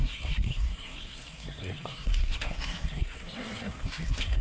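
Rural background of small birds chirping, with a chicken clucking briefly about two and a half seconds in.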